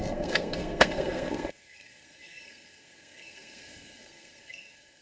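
Skateboard wheels rolling on a hard floor, with a sharp clack about a second in, cutting off abruptly before two seconds in. After that only a faint background remains, with a few faint high chirps.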